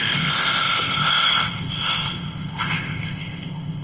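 Squishy-making powder poured from a small plastic scoop into the kit's clear plastic bottle: a soft hiss that fades away over the first two or three seconds.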